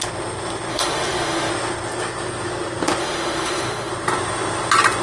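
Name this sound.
router parts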